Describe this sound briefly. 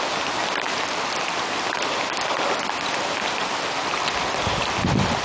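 Light rain falling on puddles and wet grass: a steady patter with many sharp individual drops. Sneakers step through the shallow puddles.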